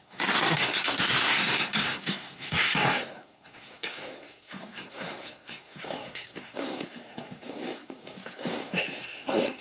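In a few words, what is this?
dog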